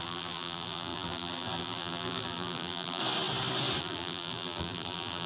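Steady engine and road noise of a moving road vehicle, heard from inside while driving.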